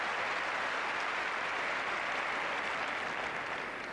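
Tennis arena crowd applauding a winning shot that landed on the line. The clapping is steady, then dies away near the end.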